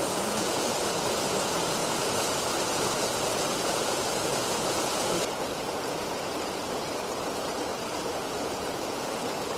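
Spring-fed mountain stream rushing over rocks, a steady rush of water. About five and a half seconds in, it abruptly becomes quieter and duller.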